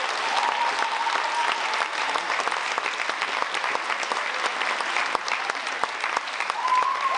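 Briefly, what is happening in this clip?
Sustained clapping by many hands, with voices calling out over it several times.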